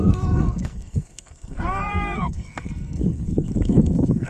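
A walking flock of sheep bleating: several separate bleats, the longest and loudest about one and a half seconds in, another starting near the end, over low background noise.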